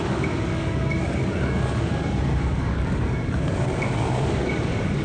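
Several motorcycle engines running together inside a steel-mesh globe of death, a loud, steady drone.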